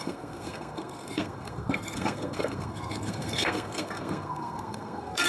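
Charcoal briquettes clinking and scraping against a metal pan and a metal utensil as they are picked up and set on the lid of a cast-iron Dutch oven, with a sharp clink about three and a half seconds in and a cluster of clinks near the end. A faint siren wails slowly up and down behind it.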